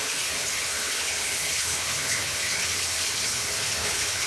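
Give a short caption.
Handheld electric angle grinder cutting into the steel gate frame, a steady grinding hiss with a whine that wavers as it bites.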